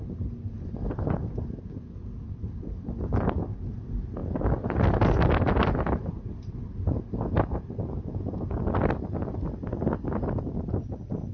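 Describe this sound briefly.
Low road and tyre rumble inside a Lexus car's cabin while driving, with repeated gusts of wind noise on the microphone.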